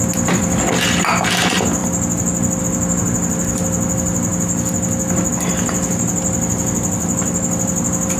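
Hand work oiling and wiping a cylinder of an engine block: a single sharp click about a second in, followed by brief rubbing. A steady hum with a high, thin whine runs underneath.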